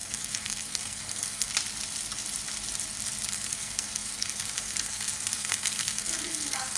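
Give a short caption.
Sliced mushrooms sizzling in hot oil in a frying pan on a gas hob.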